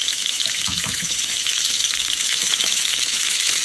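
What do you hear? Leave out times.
Oil sizzling in a rectangular nonstick egg pan, first under a rolled egg omelette.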